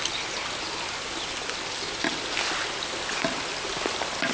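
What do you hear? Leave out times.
Swimming-pool water sloshing and lapping against the pool edge, faint, with many scattered small slaps: waves set going by a distant magnitude 7.2 earthquake.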